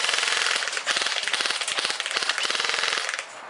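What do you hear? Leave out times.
Airsoft M4-style rifle firing on full auto, a fast rattling stream of shots. There are three bursts.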